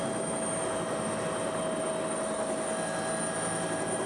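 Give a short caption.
Bell 212 helicopter's twin turbine engines and rotor heard from inside the cabin: a steady, loud wash of noise with a constant high turbine whine.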